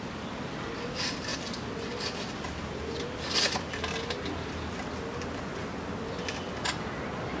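Hands and a small tool working among seedlings in a bonsai pot: a handful of short, sharp clicks and rustles, the loudest a little before halfway through, over a faint steady background.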